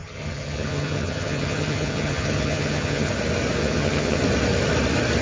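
Countertop blender motor switched on, starting abruptly and running steadily as it blends a thin liquid batter of milk, oil and eggs, with a low hum under the whirring.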